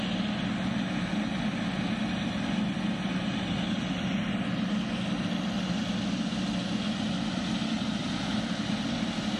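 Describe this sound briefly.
Boeing 777-300ER's GE90 turbofan engines running steadily at low power, as while taxiing: a constant low rumble with a rushing hiss above it.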